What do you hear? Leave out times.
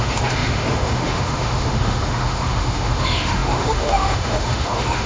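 Steady rush of a water jet spraying from a rock feature and splashing into a pool, with indistinct voices of people talking over it.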